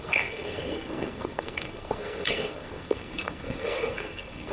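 Close-miked eating: chewing of fried tilapia and banku, with wet mouth sounds and a few sharp clicks scattered through.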